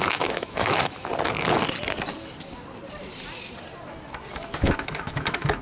Soundscapes > Urban
20251118 CasaBloc HajraAllisonEsmeralda
Urban Ambience Recording in collab IE Tramunta, Barcelona, Novembre 2025. Using a Zoom H-1 Recorder. In the context of "Iteneraris KM.0" Project.
SoundMap, Ambience, Urban